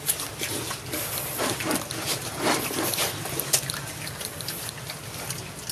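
Long-tailed macaques eating and handling food close by: scattered wet clicks and smacks of chewing, with one short squeaky call just after the start.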